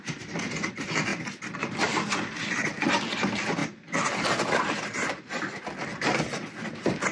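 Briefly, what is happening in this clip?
Stiff cardstock rustling and scraping as hands fold it and fit the pieces of a paper box together, with many short crisp scrapes and taps and a few brief pauses.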